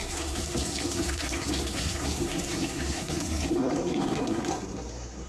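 Water running steadily from a kitchen tap into a stainless-steel sink. About four seconds in, a hand takes the tap handle, there is a brief louder splashing, and the flow then fades as the tap is closed.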